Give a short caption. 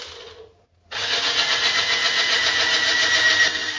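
Cordless drill drilling a hole into a thin wooden board.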